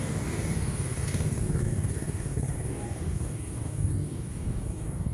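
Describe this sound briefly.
Steady low outdoor rumble, with no distinct events.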